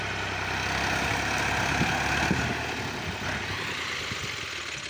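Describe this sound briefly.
Farm tractor's diesel engine running steadily, pulling against a taut wire.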